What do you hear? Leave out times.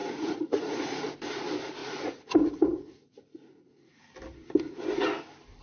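A microfiber cloth rubbed and wiped over an air fryer's casing in two stretches.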